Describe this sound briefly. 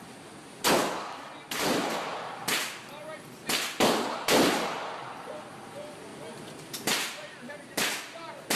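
Pistol shots echoing in an indoor range.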